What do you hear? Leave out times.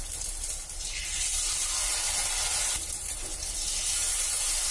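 Hot oil in a steel kadai deep-frying cornflour-battered egg pieces for egg chilli, with a loud sizzle. The sizzle surges afresh several times as each new piece is dropped in.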